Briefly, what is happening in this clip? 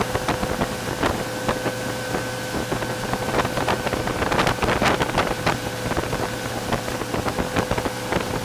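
Motorboat engine running steadily at towing speed, under the rush of the churning wake and wind buffeting the microphone, which swells louder several times.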